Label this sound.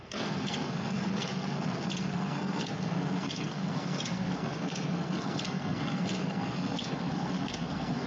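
packaging machine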